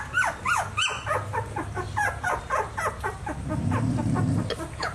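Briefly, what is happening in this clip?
Puppies yipping and whimpering as they play-fight: runs of short, high-pitched yelps.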